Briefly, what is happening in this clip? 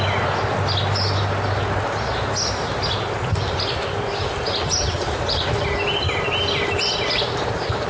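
Small birds chirping over a steady outdoor background hiss.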